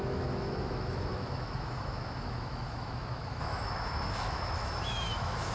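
Outdoor ambience: a steady high insect drone over a low rumble, with a short bird chirp about five seconds in.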